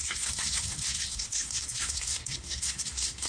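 Hedgehog making rapid, irregular clicking and smacking sounds with its mouth, several clicks a second.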